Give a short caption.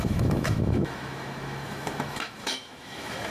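Skateboard wheels rolling on concrete with a low rumble, broken by a few sharp clacks of the board.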